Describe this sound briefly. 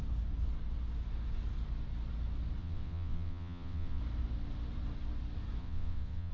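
2.0-litre Ford diesel engine of a camper van heard from inside the cab while driving, running steadily under way with tyre and road noise. The engine's pitch shifts a couple of times.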